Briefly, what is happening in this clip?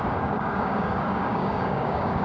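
Freight train running past.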